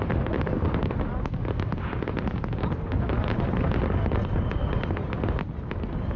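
Aerial fireworks shells bursting in rapid succession: a dense, continuous barrage of bangs and crackling, several reports a second.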